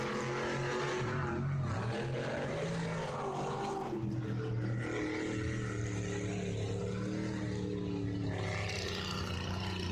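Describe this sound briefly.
A large engine runs loudly close by, its revs dropping and climbing again several times.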